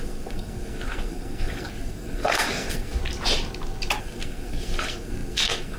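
Soft, wet kissing sounds: several short lip smacks, louder and closer together in the second half.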